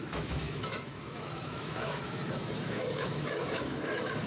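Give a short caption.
A cup of water poured into a pot of hot chicken and pea masala, sizzling, while a metal spoon stirs and scrapes around the metal pot.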